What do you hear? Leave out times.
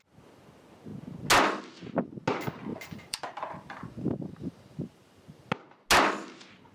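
Sig Sauer 516 piston-driven AR-style rifle in 5.56 firing six single shots at uneven intervals.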